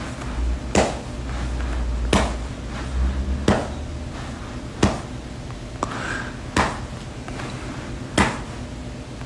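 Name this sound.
taps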